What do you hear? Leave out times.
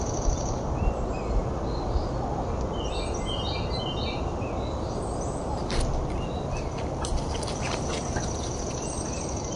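Two dogs playing on a lawn, with occasional dog sounds and short clicks over a steady outdoor background. Clusters of high chirps come and go.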